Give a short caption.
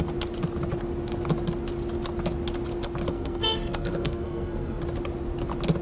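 Typing on a computer keyboard: a run of irregular key clicks as shell commands are entered, over a steady low hum.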